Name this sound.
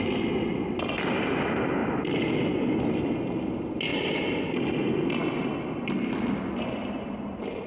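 table tennis ball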